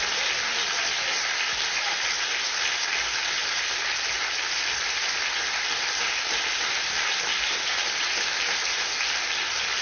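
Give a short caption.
Audience applauding steadily, a dense, even clapping with no pause.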